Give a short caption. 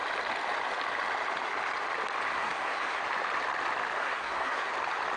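Steady rush of splashing water, even and unbroken, with a couple of faint sharp ticks.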